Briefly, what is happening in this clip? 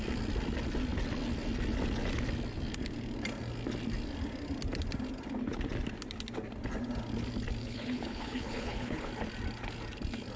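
Mountain bike, a 2019 Santa Cruz Blur, riding a dirt forest singletrack on a climb: a steady rumble of tyres on the trail, with scattered clicks and rattles from the bike throughout.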